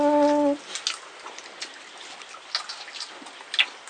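A short steady pitched tone lasting under a second, then soft scattered clicks and wet smacks of rice and curry being eaten by hand, with one sharper click near the end.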